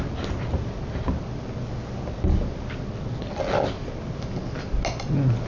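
A person eating close to the microphone: chewing and biting food, with a few sharp clicks and knocks, the loudest about two and a half and five seconds in.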